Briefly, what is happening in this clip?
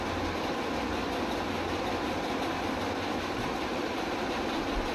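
Steady background noise, a low hum under an even hiss.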